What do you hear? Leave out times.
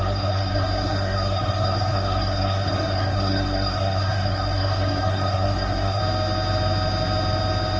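Steady hum made of several constant tones, low and high together, over a faint hiss, unchanging throughout.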